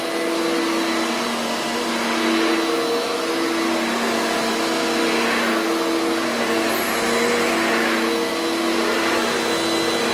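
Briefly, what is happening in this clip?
Electrolux Power System Z1710 1400 W bagged upright vacuum cleaner switching on, its single-speed motor rising briefly in pitch and settling into a low-pitched hum with a faint high whine. The noise swells and eases as the cleaner is pushed back and forth over carpet.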